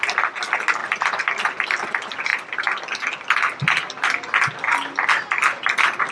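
Audience applauding, the claps of many hands overlapping unevenly.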